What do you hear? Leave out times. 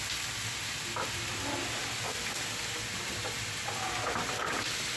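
Boneless, skinless chicken breasts in oil sizzling steadily on a hot electric grill pan.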